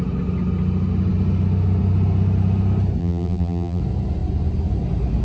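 5.9-litre 24-valve Cummins inline-six turbo diesel pulling a manual Dodge Ram 2500 down the road, heard from inside the cab as a steady low drone. The drone eases about two and a half seconds in.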